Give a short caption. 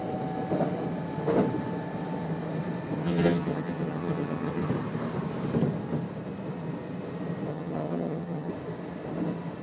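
Kintetsu 1259-series electric train running.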